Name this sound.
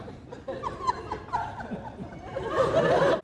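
audience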